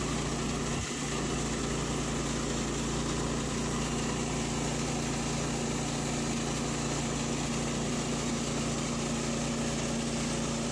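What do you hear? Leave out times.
Woodland Mills HM122 bandsaw mill running steadily, its engine-driven blade sawing through a pecan log.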